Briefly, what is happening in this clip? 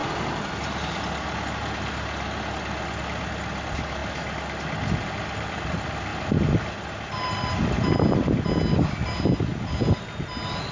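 A 2003 International 7500 dump truck's DT530 inline-six turbo diesel running as the truck drives past, a steady engine drone that gets somewhat quieter as it moves away.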